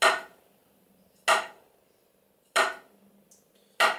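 Drumsticks striking a drum practice pad in slow, evenly spaced single strokes, four short sharp taps about one every second and a quarter. They are full wrist strokes that start and finish with the stick up, each stick rebounding off the pad.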